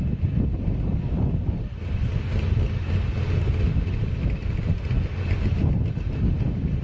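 Trophy truck engine running steadily at a standstill, with wind on the microphone.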